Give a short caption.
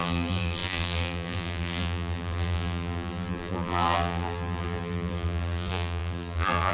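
Handling noise of a pegboard and its cardboard and plastic packaging being moved about on a table: scattered knocks, scrapes and rustles.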